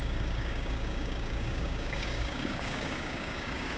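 Steady low hum of the Renault Megane's engine idling. It drops a little past halfway, with a couple of faint clicks.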